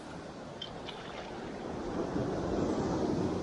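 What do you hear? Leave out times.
Sea surf washing onto the shore, with wind on the microphone.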